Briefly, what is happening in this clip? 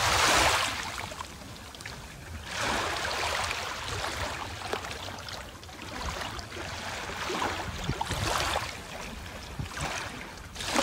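Small waves from a calm, glassy sea lapping onto a sandy beach.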